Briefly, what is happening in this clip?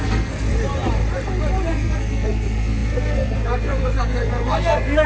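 Steady low drone of an engine-driven water pump running, with people's voices talking over it.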